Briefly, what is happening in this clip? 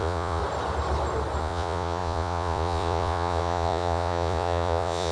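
Steady outdoor rushing noise with wind buffeting the microphone in a low, uneven rumble.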